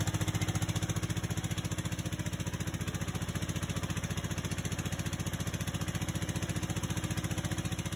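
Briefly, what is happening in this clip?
1976 Wisconsin twin-cylinder engine starting.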